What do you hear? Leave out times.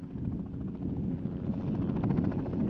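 A two-bladed light helicopter flying low toward the listener and passing overhead.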